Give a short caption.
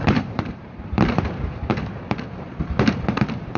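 Aerial firework shells bursting in quick, uneven succession: over a dozen sharp bangs, each trailing off in an echoing rumble.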